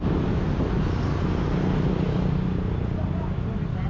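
Steady low rumble of road traffic with a vehicle engine running close by, cutting in abruptly at the start.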